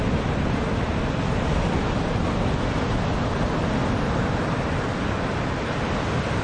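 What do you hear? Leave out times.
Rough surf breaking and washing against a seawall, a steady dense rumble and hiss, with wind buffeting the microphone.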